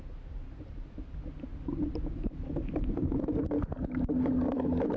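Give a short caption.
Underwater sound picked up by a camera held below the surface.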